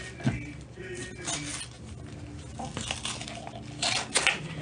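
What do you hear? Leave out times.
Plastic trading-card packaging being unwrapped and handled by gloved hands: wrapping rustles and crinkles, with irregular clicks and taps of hard plastic.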